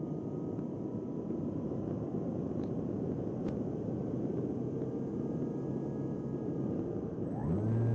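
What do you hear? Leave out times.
Onboard sound of a Volantex Ranger RC plane in flight.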